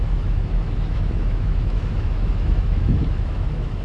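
Steady rushing and babbling of a flowing river, heavy in the low end.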